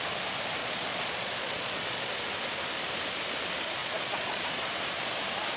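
Tiered waterfall cascading over rock ledges into a pool: a steady, loud rush of falling water.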